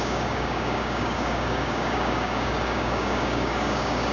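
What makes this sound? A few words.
subway train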